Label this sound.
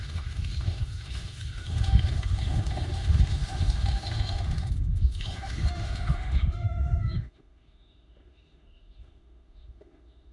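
pouring water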